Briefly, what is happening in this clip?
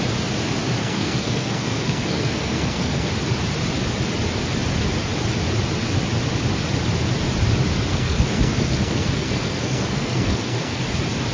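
Heavy rain in a summer thunderstorm, pouring down in a steady, even hiss.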